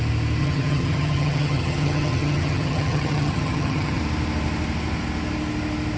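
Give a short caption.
Diesel engine of the inland tanker Nordwind running steadily at low speed as the vessel passes directly beneath, an even low hum with a fainter steady higher tone coming and going.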